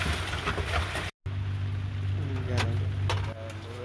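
Rain hissing steadily, then after a cut a boat engine running with a steady low hum, with a few sharp knocks and faint voices over it.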